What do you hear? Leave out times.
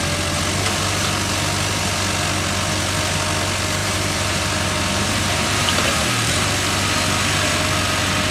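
Caterpillar 216 skid steer loader's diesel engine running steadily, its pitch wavering as the machine works.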